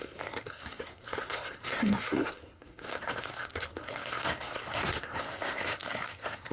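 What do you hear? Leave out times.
A mailing bag being opened with scissors and its contents handled: quiet, irregular crinkling and rustling.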